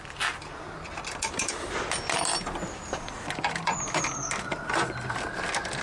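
Scattered metallic clicks and clinks of hand tools and bolts being worked in a car's engine bay, in irregular single knocks with a few close together about two seconds in.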